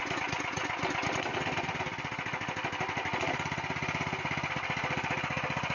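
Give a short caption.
Fuji Star 196cc single-cylinder, air-cooled four-stroke engine running steadily, with a rapid, even firing beat.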